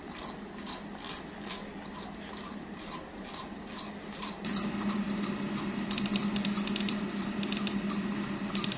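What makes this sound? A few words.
computer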